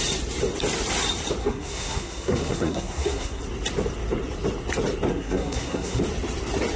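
Distant fireworks going off: irregular muffled bangs and pops, several to a few seconds apart, over a steady low rumble.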